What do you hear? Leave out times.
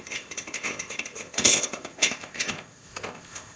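Hand tools clicking and knocking on metal brake line fittings at a brake master cylinder.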